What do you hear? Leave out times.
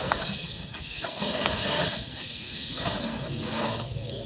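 Bike tyres rolling fast over packed dirt.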